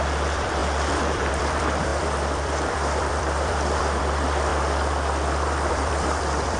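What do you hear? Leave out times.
River water rushing steadily over a shallow riffle, with a steady low rumble underneath.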